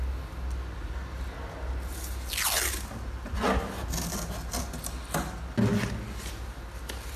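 Masking tape pulled off its roll, a short rip about two and a half seconds in that falls in pitch, followed by a few light clicks and one sharp knock on the hard plastic tool case about five and a half seconds in as the strip is pressed down.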